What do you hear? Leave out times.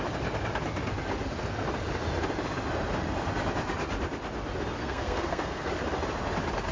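Double-stack intermodal freight train's container well cars rolling past at speed: a loud, steady rumble of steel wheels on rail, with faint clicks over the rail joints.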